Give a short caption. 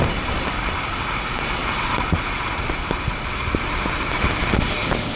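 Steady hiss with a scattering of sharp clicks and knocks.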